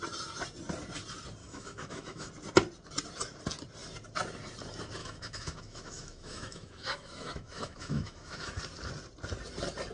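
Cardboard shipping box being opened by hand: faint scraping and rubbing of the flaps, with scattered clicks and a sharper crack about two and a half seconds in.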